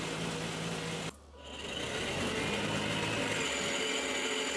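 Electric drive motor and gearbox of a children's battery-powered ride-on car whirring as its raised wheels spin freely. It cuts off suddenly just over a second in, then starts up again and runs steadily.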